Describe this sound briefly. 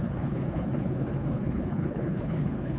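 Steady drone of an airplane in flight, heard from inside the cabin: a loud, unchanging rumble, heaviest in the low range.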